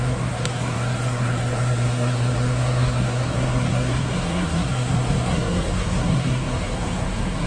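The 5.7 L LT1 V8 of a 1934 Chevrolet Master Deluxe hot rod running at low speed as the car pulls out and drives past. It makes a steady low engine note that grows a little louder in the middle as the car goes by.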